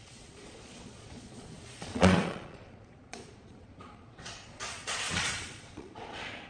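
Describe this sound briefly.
Knocks and scrapes as monkeys clamber down from plastic chairs at a table.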